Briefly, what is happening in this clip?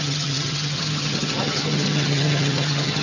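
Indistinct voices of people talking in a room.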